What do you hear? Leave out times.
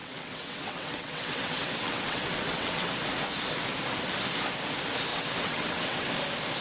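Steady factory machinery noise from bag conveyors running, a dense hiss over a low rumble with a few faint clicks.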